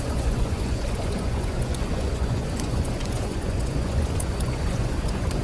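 Steady low rumbling noise with scattered faint ticks, like a rain or storm ambience recording.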